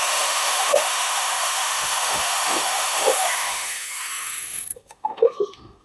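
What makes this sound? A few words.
electric drill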